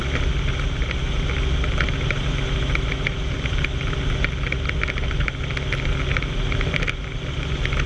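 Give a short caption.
Helicopter in level flight: steady engine, transmission and rotor noise with a deep rumble and a few constant tones, unchanging in pitch.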